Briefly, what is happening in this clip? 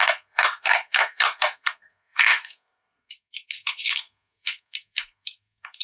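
Slime being pressed and stretched by hand, crackling with clusters of rapid sharp clicks and pops, with sparser clicks between the bursts.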